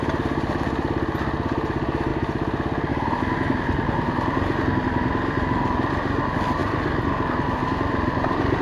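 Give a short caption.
1996 Kawasaki KLR250's single-cylinder four-stroke engine running as the bike rides along.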